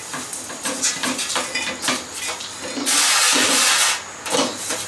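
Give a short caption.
Metal baking sheet being tipped and tapped over a funnel in a glass mason jar to knock off the last toasted pecans and spices: clusters of ringing metallic clicks and rattles.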